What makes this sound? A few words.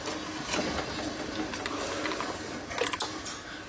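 spoon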